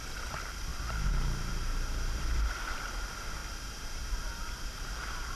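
Small sea waves sloshing and splashing around a camera held at the water's surface, with a low rumbling buffeting in the first half.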